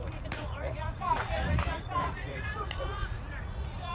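Several voices talking and calling out, with two sharp knocks, one about half a second in and one about three seconds in.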